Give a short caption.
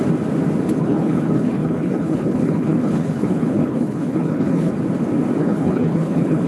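Steady, loud rush of an Airbus A319's jet engines and runway rumble heard from inside the passenger cabin as the airliner rolls along the runway.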